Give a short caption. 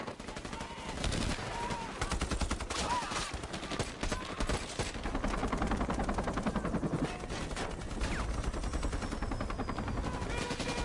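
Film battle sound: sustained automatic gunfire from rifles and machine guns, a dense run of rapid shots over a deep rumble.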